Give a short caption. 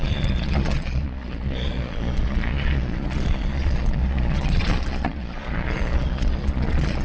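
Wind rumble on the microphone and tyre noise of a mountain bike riding a dirt singletrack, with scattered clicks and rattles from the bike.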